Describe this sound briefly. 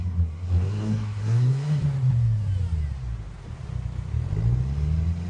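Rock buggy's engine revving in several rising and falling swells as it works its way up a waterfall ledge.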